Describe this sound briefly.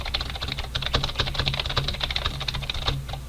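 Typing on a computer keyboard.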